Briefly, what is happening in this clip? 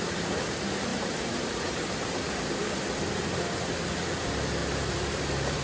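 Small cascades of a rocky mountain stream rushing steadily over boulders.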